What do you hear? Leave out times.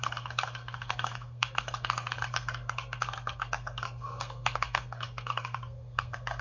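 Fast typing on a custom mechanical keyboard with Holy Panda tactile switches lubed with Tribosys 3203, an FR4 plate, PBT keycaps and foam in the case.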